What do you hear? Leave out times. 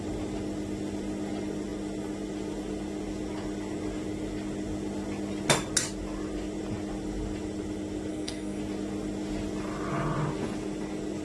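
A steady low hum, broken by a few sharp clicks and knocks of things set down on the sewing table.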